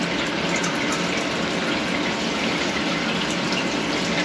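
Honing oil running and splashing steadily in the work tank of a Sunnen SV-30 CNC vertical hone.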